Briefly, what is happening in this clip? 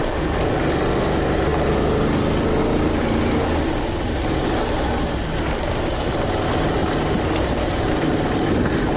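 Off-road motorcycle engine running steadily while riding.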